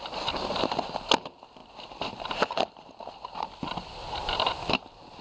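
Rustling and irregular knocks of gear being handled in an inflatable canoe, with several sharp knocks, over the splash and gurgle of shallow moving water.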